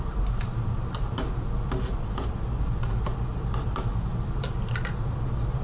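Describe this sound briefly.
Metal spoon clicking and scraping against a plastic blender jar and tub while scooping soft cheese in. The clicks are light, sharp and irregular, over a steady low hum.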